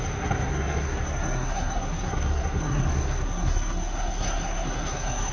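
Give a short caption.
A large engine running steadily, with a deep rumble and a thin, constant high whine above it.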